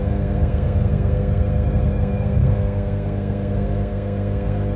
Schulstr., Niedertiefenbach, Deutschland - night, transformer startion
hum of a transformer station at night
(Sony PCM D50, Primo EM172)